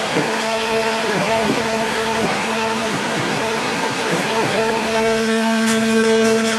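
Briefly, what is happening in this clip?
Steady hum inside the cab of a modernized Nechushtan-Schindler traction elevator, several even tones over a soft hiss.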